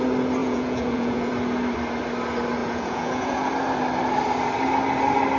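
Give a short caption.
Scale RC truck's sound module playing a diesel engine sound.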